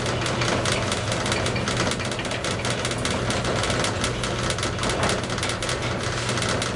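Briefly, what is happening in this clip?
KONE-modernised passenger elevator car travelling up at speed through its express zone. A steady low hum runs under constant fine rattling and ticking from the moving car.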